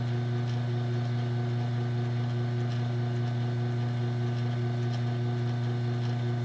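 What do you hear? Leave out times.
Craftsman half-horsepower garage door opener motor running with a steady electric hum. It runs because a 555-timer pulse board stands in for the safety sensor.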